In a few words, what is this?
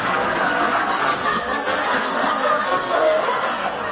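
laughter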